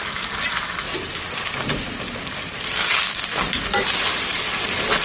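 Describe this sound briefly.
Hot oil sizzling under a stuffed flatbread (bolani) frying in a stainless steel pan.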